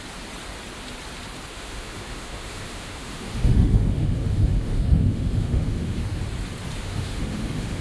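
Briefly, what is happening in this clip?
Steady rain falling.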